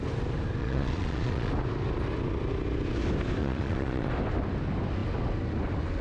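Yamaha Ténéré 700's parallel-twin engine running steadily under way on a rough gravel track, with a constant rush of wind over the camera.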